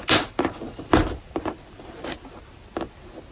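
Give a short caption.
Packaging being worked open by hand.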